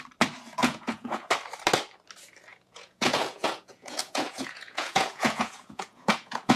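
Plastic packaging being handled: a dense run of irregular crinkles, crackles and sharp clicks.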